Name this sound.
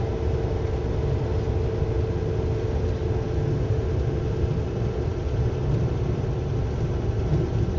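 diesel train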